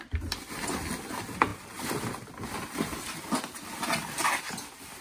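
Bubble wrap and plastic packaging rustling and crinkling as a wrapped part is handled and lifted out of a cardboard box, with a few sharp crackles.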